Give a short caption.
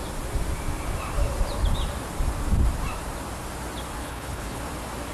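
Scattered small bird chirps and short calls, faint.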